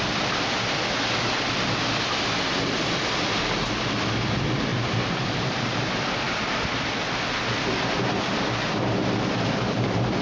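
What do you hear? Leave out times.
Thunderstorm rain falling steadily.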